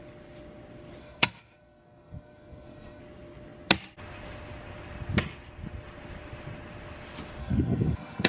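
Cornhole bean bags landing on a wooden cornhole board: four sharp smacks a couple of seconds apart, over a faint steady hum.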